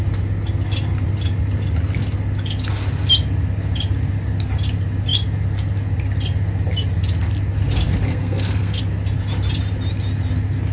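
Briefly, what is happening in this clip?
Electric pet drinking fountain's pump humming steadily with water trickling from the spout, while society finches give many short, high chirps throughout.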